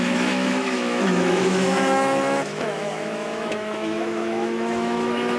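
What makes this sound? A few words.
race car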